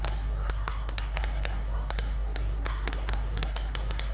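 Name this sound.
fireworks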